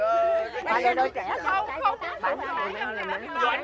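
Several people chatting in Vietnamese and talking over one another.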